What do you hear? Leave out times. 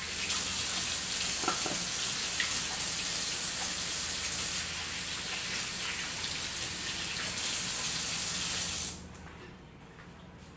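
Kitchen tap running into a stainless steel sink, with hands working under the stream.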